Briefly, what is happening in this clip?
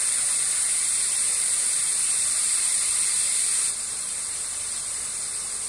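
Air hissing out of a car tyre's valve stem as the valve core is held down to let pressure out.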